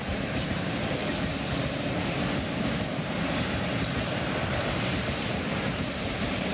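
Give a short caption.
Freight train of open wagons rolling steadily past: a dense, continuous rumble with wheels clicking over the rail joints and a few brief higher metallic squeals.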